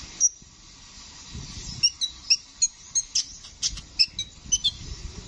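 Copper-throated sunbird (kolibri ninja) singing: a rapid run of short, sharp, high chirps from about one and a half seconds in, after one sharp click just under half a second in.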